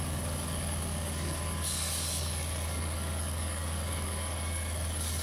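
Roller paper-pulp egg tray moulding machine running with a loud steady drone and low hum, broken by a short burst of compressed-air hiss about two seconds in and another near the end: the air blast that blows the formed trays off the mould.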